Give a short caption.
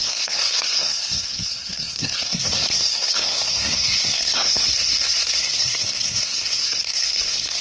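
Minced garlic, lemongrass and leaves sizzling in hot oil in an aluminium pot, with a metal ladle scraping and clinking against the pot.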